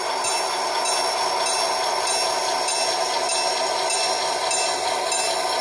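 Model freight train moving slowly along layout track, with a steady running hum and light, regular clicks a little under two a second.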